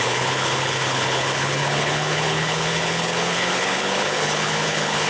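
A Pontiac G6 GTP's 3.6 liter V6 is brought up from idle and held at a steady 3,000 rpm, its note drifting slightly upward. This is the steady-throttle stage of an exhaust backpressure test.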